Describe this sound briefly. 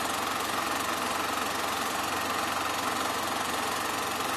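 Super 8 film projector running steadily, its motor and film transport making an even mechanical noise with no change in pace.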